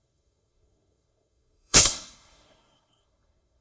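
A single 12-gauge shotgun shot about two seconds in: a sharp report whose echo dies away within about a second. The round is a handloaded 28 g Lee slug fired with a medium-strength Nobel Sport primer.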